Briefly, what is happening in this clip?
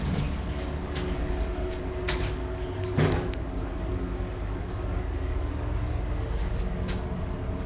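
MacGregor (KONE) service elevator car on a ferry travelling.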